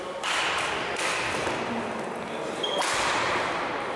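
Badminton rackets striking a shuttlecock in a short rally: three sharp cracks, about half a second in, just over a second in and about three seconds in, echoing in a large sports hall.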